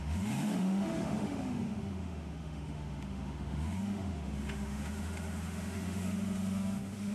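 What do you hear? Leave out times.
1960 Chrysler Imperial's 413 V8 running at a steady idle under a loud hiss.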